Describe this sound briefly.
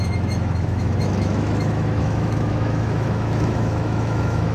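A vehicle engine running steadily, a loud, unbroken low drone.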